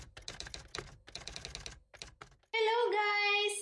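A quick run of typing clicks, keys clacking in two bursts with a short pause between them, stopping about two and a half seconds in. A woman's high, drawn-out voice follows.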